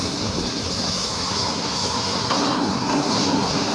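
Steady road traffic noise along a busy city street.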